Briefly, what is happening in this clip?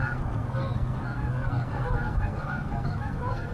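A flock of geese honking, many calls overlapping in a continuous clamour.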